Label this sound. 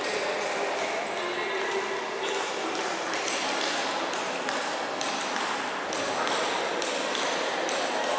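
table tennis ball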